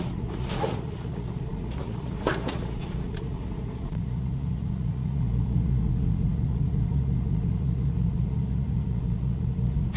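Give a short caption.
Pickup truck engine running, heard in several stretches joined by abrupt cuts.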